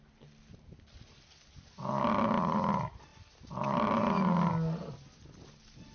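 Two loud drawn-out calls from a large animal in a lion-and-buffalo fight, each a second or more long with a short gap between them, over low scuffling noise.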